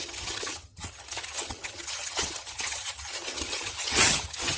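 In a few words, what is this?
plastic wrap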